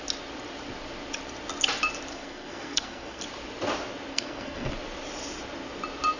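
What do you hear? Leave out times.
Eating utensils clinking against dishes, about a dozen short sharp clinks scattered throughout, with wet, squishy eating sounds between them.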